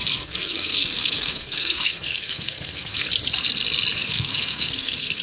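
Kitchen tap running a thin, steady stream into a stainless steel sink, splashing on the bowl and drain strainer as a hand rinses around it, with a few brief splashes.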